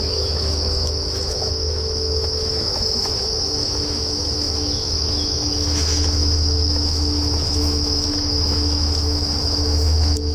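Steady, continuous high-pitched chorus of insects in summer vegetation, with a low rumble underneath.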